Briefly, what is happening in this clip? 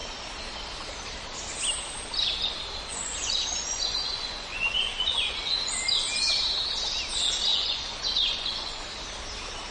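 Birds chirping in several bouts of quick, high, falling notes over a steady faint hiss.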